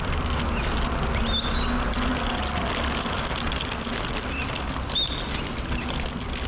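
Restaurant room sound: a steady low hum with scattered light clicks and clinks, and a couple of brief high squeaks.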